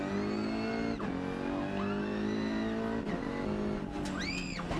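Volkswagen Golf GTI TCR race car's turbocharged four-cylinder engine heard from inside the cockpit, revving up through the gears: the pitch climbs and drops back at each upshift, several times. A brief high squeal about four and a half seconds in.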